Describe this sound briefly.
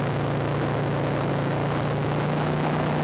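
Racing motorcycle engine heard from on board, running at a steady note with rushing wind noise.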